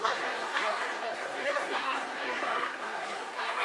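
Crowd of spectators talking and shouting, many voices overlapping with no single clear speaker.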